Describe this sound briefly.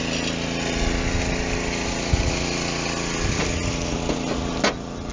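An engine running steadily at idle, with a few sharp clicks.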